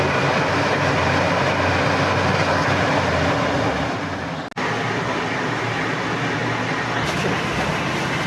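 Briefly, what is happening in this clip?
Borewell drilling rig running loudly: a dense, steady machine noise with an engine hum underneath.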